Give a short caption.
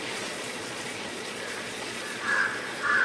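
Thick tamarind-ginger pickle sizzling and bubbling in a non-stick pan as it is stirred with a spatula, a steady hiss.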